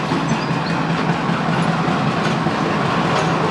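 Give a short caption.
A diesel-hauled passenger train running past close by, its coaches giving a steady loud rumble.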